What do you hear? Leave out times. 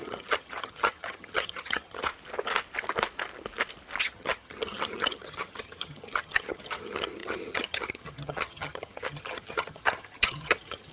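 Close-up crunching and chewing of a bossam wrap: a raw napa cabbage leaf around boiled pork.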